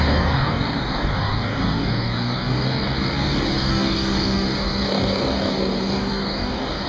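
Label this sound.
moped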